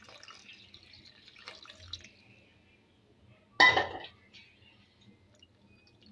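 Liquid poured into a bowl of flour, a faint thin trickle for the first two seconds or so. About four seconds in, one loud, sharp clink against the bowl.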